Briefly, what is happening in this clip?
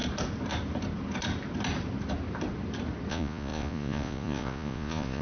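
Five-blade ceiling fan with a light kit running at speed: a steady low motor hum, with sharp ticks at irregular intervals.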